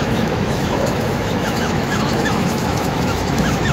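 Waterbirds calling: a run of short, faint chirping calls, about three a second, over a steady low rumble.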